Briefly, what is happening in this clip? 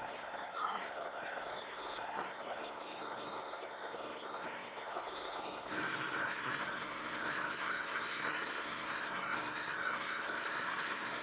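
Insects droning outdoors with one steady, high-pitched tone, over soft outdoor ambience.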